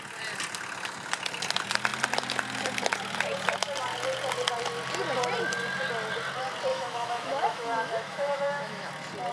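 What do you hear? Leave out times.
A vehicle engine idling with a steady low hum, under faint distant voices.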